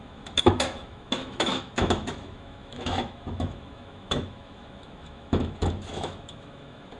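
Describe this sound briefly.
Metal automatic-transmission parts clinking and knocking as a clutch drum and its pieces are handled and picked at with a hand tool.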